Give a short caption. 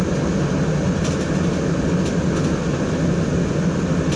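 Steady running noise inside the driver's cab of an NS ICM (Koploper) electric multiple unit travelling along the line.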